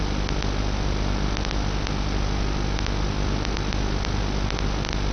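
Hiss and low steady hum on the audio channel of an analog FPV video link (Boscam transmitter and receiver), broken by sharp clicks that come singly, in pairs and in quick clusters of three.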